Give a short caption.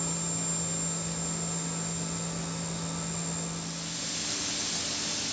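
Haas VF-7/40 vertical machining center's 10,000 rpm spindle running at speed, just spun up: a steady high-pitched whine over a low hum.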